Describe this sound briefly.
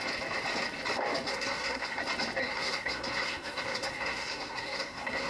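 Horse-drawn carriage rattling along: a dense, irregular clatter.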